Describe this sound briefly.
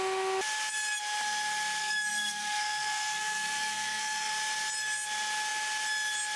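Electric power tool whining at high speed while square wooden stock is milled into round dowels; the pitch dips and recovers as the wood is pushed through.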